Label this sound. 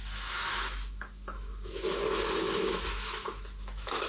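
pouring granules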